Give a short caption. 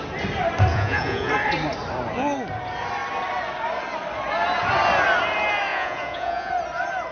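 A basketball being dribbled on a hardwood gym court during a game, with many voices from spectators and players talking and calling out over it.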